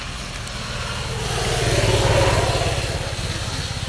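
A motor vehicle driving past: its engine sound swells to loudest about two seconds in, then fades away.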